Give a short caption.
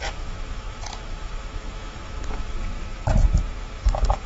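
Computer keyboard and mouse clicks: a few scattered clicks.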